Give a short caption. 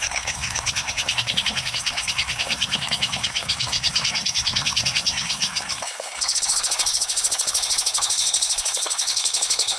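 Recorded songs of a cucak jenggot and a cililin played on a loop.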